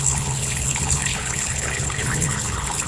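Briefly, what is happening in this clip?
A thin stream of water trickling and splashing faintly into a small water dish as it is refilled.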